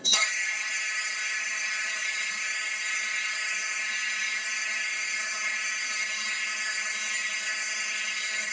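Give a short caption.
Wheelock 7002T mechanical fire alarm horn sounding continuously.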